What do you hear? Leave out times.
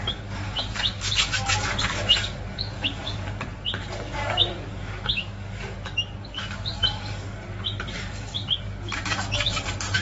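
Grey junglefowl chicks peeping.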